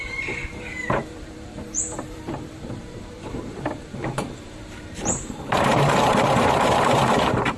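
Homemade hand-cranked honey extractor in a plastic bucket: a few wooden knocks and clicks as the comb frames are handled in the basket, then, near the end, about two seconds of fast, loud rattling as the crank spins the frames. A few short high bird chirps are heard.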